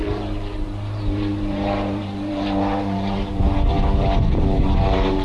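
A propeller engine drones steadily, its pitch shifting slightly partway through. Gusty wind rumbles on the microphone from about three and a half seconds in.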